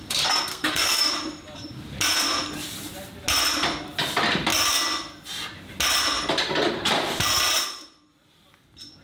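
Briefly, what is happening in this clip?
Weight plates on a loaded trap bar clanking and ringing metallically as the bar is lifted and set down.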